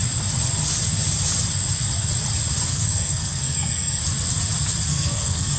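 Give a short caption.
Steady outdoor background noise.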